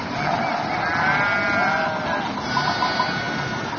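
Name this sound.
sheep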